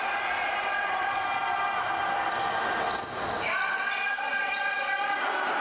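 Basketball bouncing on a hardwood court in a large echoing hall, under a steady droning tone held throughout. A second, higher tone joins about three and a half seconds in and stops just before the end.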